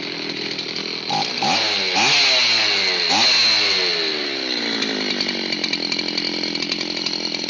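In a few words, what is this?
chainsaw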